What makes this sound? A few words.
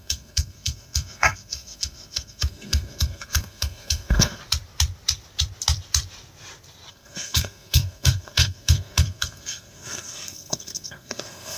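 grinding stone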